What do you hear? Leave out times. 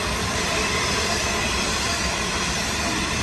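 Long freight train of coal hopper wagons rolling steadily past, a continuous rumble of wheels on rail with a faint steady whine.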